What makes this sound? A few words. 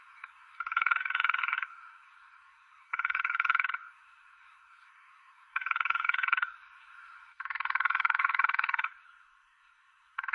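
animal calls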